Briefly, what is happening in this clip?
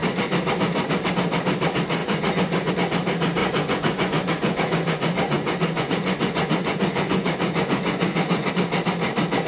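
Narrow-gauge steam locomotive running at a steady speed: an even, rapid chuffing of exhaust beats mixed with hiss and the run of the train on the rails.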